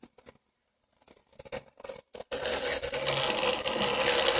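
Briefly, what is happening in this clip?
Homemade 3D printer's X-axis carriage driven by a NEMA 17 stepper motor and GT2 belt, sliding on linear bearings along 8 mm steel rods during a gantry test.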